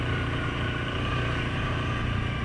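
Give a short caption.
Suzuki King Quad 750 ATV's single-cylinder engine running steadily while riding, with a thin high whine over the engine hum that drifts slightly in pitch.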